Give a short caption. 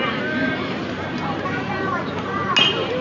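Ballpark crowd murmuring with scattered distant voices.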